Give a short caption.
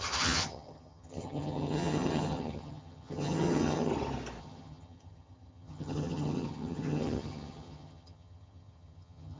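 1975 Porsche 914's 1.8-litre air-cooled flat-four idling and blipped through four or five revs, each rising and falling back to idle, the last one the longest.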